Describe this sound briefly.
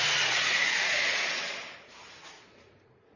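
Electric hammer drill with a 6 mm bit boring into a masonry wall for wall plugs. It makes two bursts.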